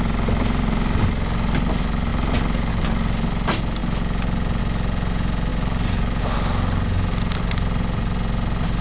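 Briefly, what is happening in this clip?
Double-decker bus engine heard from inside the upper deck.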